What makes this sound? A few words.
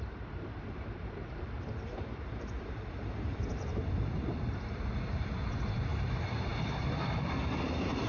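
train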